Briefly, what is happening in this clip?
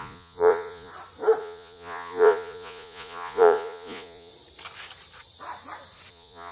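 A dog barking in bouts.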